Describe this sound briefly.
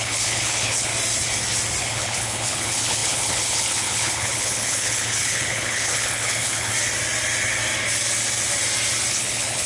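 Pressure washer's jet hissing steadily as it sprays soapy water from a foam bottle onto cattle, over a steady low hum.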